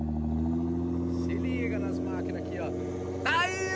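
A sports car engine idling steadily, its idle rising slightly in pitch about a second in. A voice calls out near the end.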